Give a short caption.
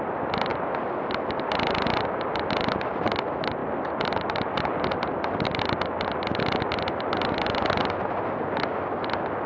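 An off-road vehicle driving on a rough dirt road, heard from a camera mounted on its bonnet. There is a steady noise of engine, tyres and wind, with dense, constant crackling and knocking as the vehicle jolts over the bumps.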